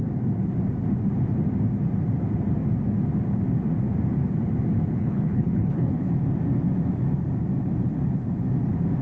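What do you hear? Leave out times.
Steady rumble and rush of airliner cabin noise in flight, the jet engines and airflow heard from inside the cabin.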